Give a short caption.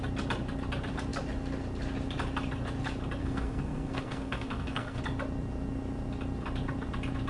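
Typing on a computer keyboard in irregular runs of keystrokes, over a steady low hum.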